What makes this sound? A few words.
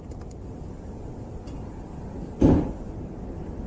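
thump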